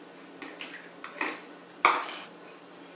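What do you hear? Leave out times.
Eggs being cracked with a knife: a few scattered clicks and knocks of shell and knife on the bowl.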